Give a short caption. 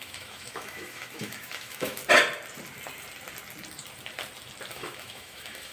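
Mustard oil sizzling in a kadai with onions, chillies and spices frying: a steady patter of small crackles and pops.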